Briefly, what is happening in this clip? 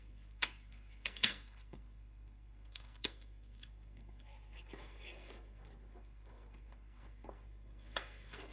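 Hands handling the plastic-bottle fuselage and parts of a small RC plane on a work mat: scattered clicks, taps and crinkling plastic.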